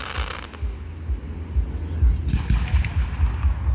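Aerial fireworks going off: a patch of crackling hiss in the first second, then two sharp bangs in quick succession about two and a half seconds in, over a steady low rumble.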